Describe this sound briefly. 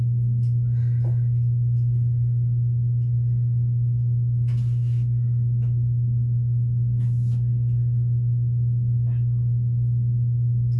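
A steady low-pitched hum that does not change, with a few faint soft taps and rustles over it.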